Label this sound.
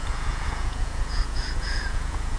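bird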